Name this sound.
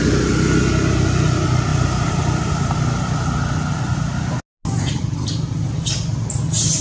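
monkey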